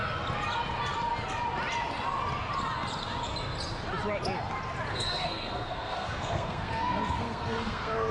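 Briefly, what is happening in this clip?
Indoor basketball game ambience in a large, echoing hall: a basketball bouncing on the wooden court over a steady babble of players' and spectators' voices. Brief high squeaks come in now and then.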